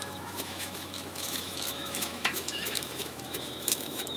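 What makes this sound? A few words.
vegetable trimming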